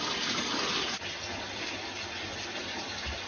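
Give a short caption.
Water running from a bathtub tap into the tub, a steady rush.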